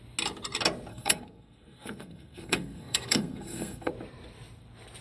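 Steel brake-kit bolts and hardware being handled, clinking and knocking together in irregular clusters of sharp metallic clicks.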